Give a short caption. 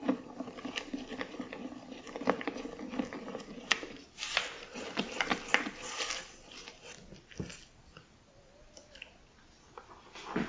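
Spatula scraping and stirring in a stainless steel mixing bowl, working flour into a thick egg-yolk batter in irregular strokes and clicks.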